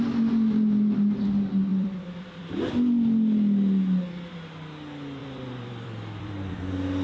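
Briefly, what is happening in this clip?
Lamborghini Huracán's V10 engine revving as the car pulls away: revs rise and fall through upshifts.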